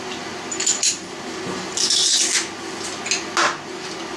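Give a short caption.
Hand-held metal garlic press clicking and clinking against a plastic tub as garlic cloves are crushed.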